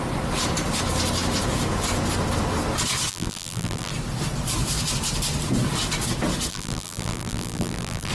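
Paintbrush strokes on canvas: soft, irregular brushing and dabbing, with a louder cluster of strokes about three seconds in.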